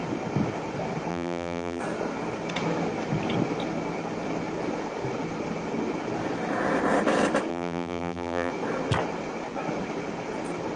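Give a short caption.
Steady background hiss of room noise.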